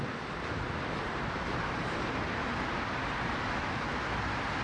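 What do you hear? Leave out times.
Steady noise of road traffic on the bridge deck beside the footway, with wind buffeting the camera's built-in microphone.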